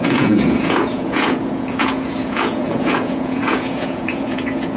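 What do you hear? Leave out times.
Chewing cold, extra-crispy fried chicken with dentures.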